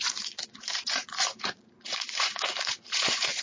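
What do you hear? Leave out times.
Hands handling baseball cards, their packaging and plastic card sleeves: irregular rustling and crinkling in spells, with a few sharp clicks and taps.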